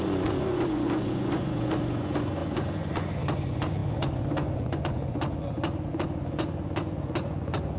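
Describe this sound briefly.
Single-cylinder two-stroke engine of a 1966 Jawa 250 motorcycle idling.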